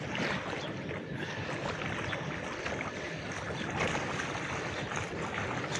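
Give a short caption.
Calm sea water lapping and splashing softly right at the microphone, with small irregular splashes throughout.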